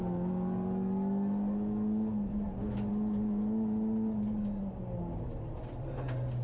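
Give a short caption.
Opel Astra GSi rally car's four-cylinder engine at high revs, heard from inside the cabin, the revs climbing and dropping again and again with gear changes and braking, with occasional sharp knocks.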